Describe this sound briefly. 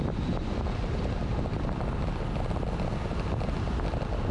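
Wind and road rumble on a bicycle-mounted GoPro microphone while riding, a steady low rush.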